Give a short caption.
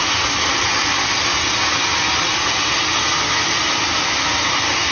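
Band sawmill running and sawing lengthwise through a large teak beam.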